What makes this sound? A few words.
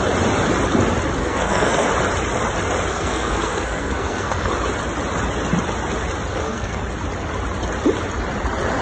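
sea waves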